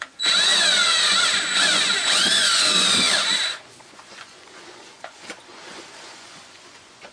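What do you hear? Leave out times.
Cordless drill with a twist bit boring a pilot hole through a plastic shower-curtain track.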